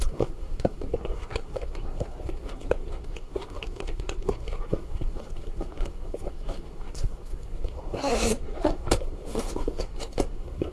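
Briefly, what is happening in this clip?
Close-miked eating of sliced raw trout tossed with shredded vegetables and sauce: steady chewing with wet, sticky mouth sounds and the crunch of raw vegetables, full of irregular sharp clicks.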